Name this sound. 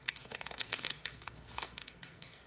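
card wrapper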